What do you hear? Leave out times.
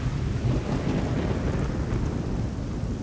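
Thunderstorm: steady rain under a low rumble.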